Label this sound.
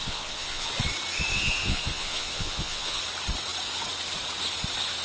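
stream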